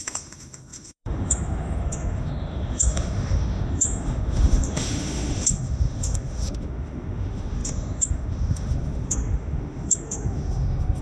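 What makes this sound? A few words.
cardinal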